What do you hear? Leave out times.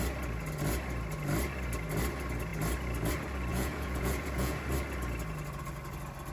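Freshly rebuilt Polaris IQR 600 two-stroke twin snowmobile engine idling through its first break-in heat cycle.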